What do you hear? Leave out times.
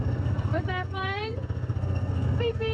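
Small gasoline engine of a Tomorrowland Speedway ride car running steadily under load as the car drives the track: a loud, even low drone with light rattles.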